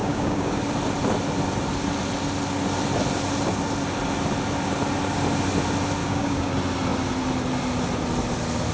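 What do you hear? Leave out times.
Motorcycle riding along a wet road: a steady engine drone under wind and road noise.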